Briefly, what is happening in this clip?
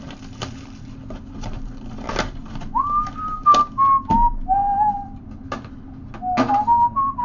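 Plastic wrap crinkling and cardboard clicking as a box of Topps Finest baseball cards is opened and its wrapped mini boxes handled.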